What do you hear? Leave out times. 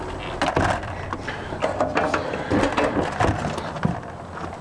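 Fold-up metal entry steps on a travel trailer being unfolded and lowered into place: a string of metal clicks, rattles and knocks.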